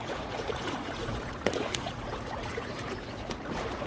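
Pool water sloshing and splashing around two people grappling waist-deep, with a couple of short sharp splashes a little under two seconds in.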